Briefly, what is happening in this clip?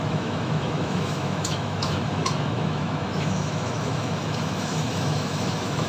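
Spatula knocking and scraping against a nonstick frying pan as diced bacon is stirred.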